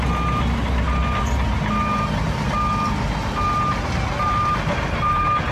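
Dump truck's back-up alarm beeping steadily, a single-pitched beep a little more than once a second, over the low running of truck engines as the loaded tipper bodies are raised.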